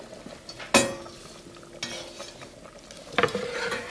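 Kitchen utensils clinking and scraping against a roasting pan and a steel stockpot during stirring. One sharp clink about a second in rings on as a clear tone for over a second, and another knock comes near the end.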